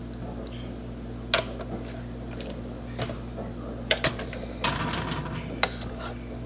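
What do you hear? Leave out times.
A wooden spoon stirring a stew in a metal pot, with scattered knocks and scrapes against the pot.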